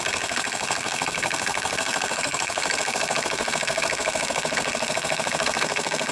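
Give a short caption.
Cyldon 13/2 toy steam engine running steadily on steam, with a rapid, even beat.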